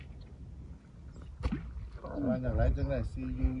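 A low, steady rumble, then a person's voice talking from about two seconds in, growing louder toward the end.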